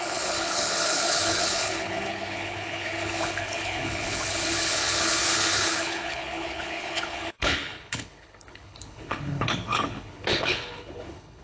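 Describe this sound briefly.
Workshop noise: a steady machine hum with a swelling hiss.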